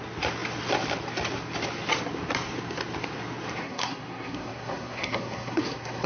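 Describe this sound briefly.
Packaging being handled and opened: irregular clicks, taps and rustles.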